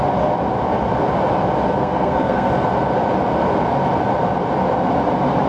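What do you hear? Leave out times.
Hokushin Kyuko electric train running steadily at speed through a tunnel: a continuous rolling rumble with a thin, steady high whine over it.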